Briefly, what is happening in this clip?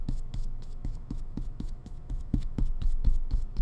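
Small flat paintbrush scratching acrylic paint onto a painting in a rapid series of short strokes.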